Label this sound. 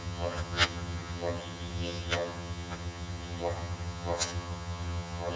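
birds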